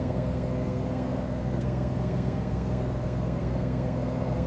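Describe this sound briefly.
Piston engine and propeller of a single-engine Cessna bush plane heard from inside the cabin, running steadily on the descent and approach.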